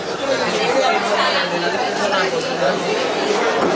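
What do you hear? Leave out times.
Crowd chatter: many people talking over one another in a busy room, with no single voice standing out.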